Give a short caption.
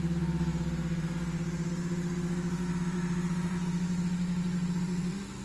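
Supercharged 5.4 L V8 of a 2000 Ford F-150 SVT Lightning running.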